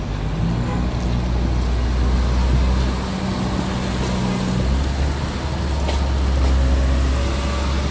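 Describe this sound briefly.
Street traffic: cars going past with a low engine rumble that swells and shifts as each vehicle passes.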